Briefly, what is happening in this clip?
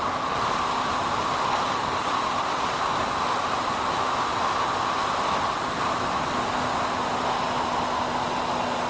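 Steady, unbroken rushing noise with a faint constant low hum on the Skyhunter FPV plane's recorded audio feed in level cruise flight.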